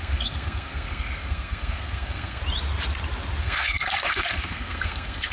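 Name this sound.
splashing fish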